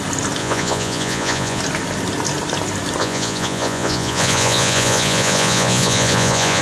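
Batter-coated prawns deep-frying in hot oil: a steady bubbling sizzle with many small crackles, growing louder about two-thirds of the way in.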